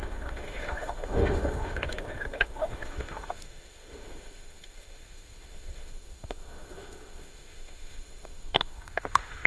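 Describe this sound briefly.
Muffled underwater sound heard through a GoPro's waterproof housing: water gurgling and sloshing over a low rumble, with scattered sharp clicks.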